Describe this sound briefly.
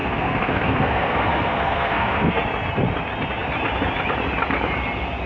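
A continuous barrage of fireworks crackling and banging.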